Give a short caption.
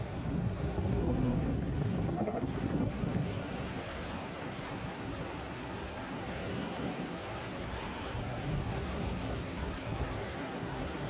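Big storm surf breaking and washing up a sandy beach: a continuous rush of surf that swells and eases with each set of waves, with wind buffeting the microphone.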